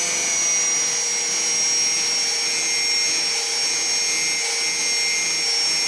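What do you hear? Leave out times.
Electric angle grinder running steadily against a metal motorcycle clutch assembly with a high whine.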